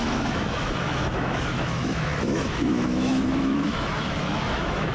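Yamaha motocross bike engine heard from the bike's own onboard camera, the revs dropping and climbing again about halfway through, over wind rush on the microphone.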